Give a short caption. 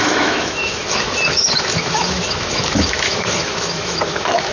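Pack of African wild dogs mobbing and tearing at a bushbuck: scuffling and knocks with scattered short, high chirping calls.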